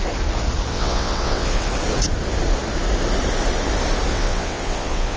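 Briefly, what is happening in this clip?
Ocean surf breaking and washing up a sandy beach, a steady rush, with wind rumbling on the microphone.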